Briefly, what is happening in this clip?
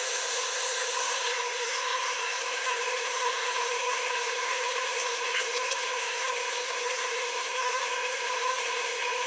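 Boneless chicken breasts frying in oil in a nonstick pan: a steady sizzle under a steady whining tone.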